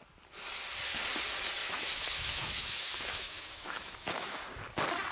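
A lit firecracker hissing as it sprays sparks, starting under half a second in and running for about four seconds, with a few sharp cracks near the end.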